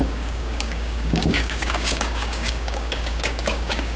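Round oracle cards being gathered up and handled by hand: faint scattered clicks and light card rustles, with a few sharper taps about one and a half seconds in.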